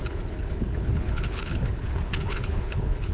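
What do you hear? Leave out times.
Wind buffeting a bicycle rider's head-mounted action camera microphone, a steady low rumble, with a few light clicks and knocks.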